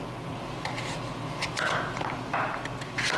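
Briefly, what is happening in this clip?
Chef's knife slicing through raw butternut squash, each cut ending in a knock on a wooden cutting board.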